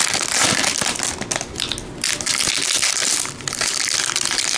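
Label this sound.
foil wrapper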